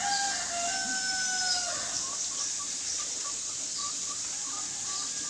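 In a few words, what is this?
rooster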